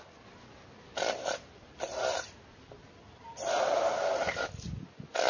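Small hand-held DC motor with a drill bit on its shaft, run in short bursts as it bores holes through MDF board: five whining buzzes of half a second to a second each, the longest about three seconds in.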